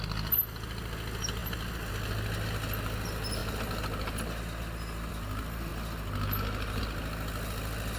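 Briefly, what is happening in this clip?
Diesel engine of heavy earthmoving machinery running steadily, its engine speed rising and falling a little now and then.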